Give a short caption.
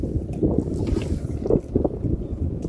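Wind buffeting the microphone, with light water splashes and small knocks as a fishing net is drawn up over the side of a small boat.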